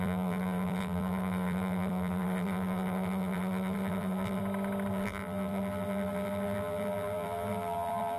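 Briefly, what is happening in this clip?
Honda CBR929RR's inline-four engine pulling at high revs, its pitch climbing slowly.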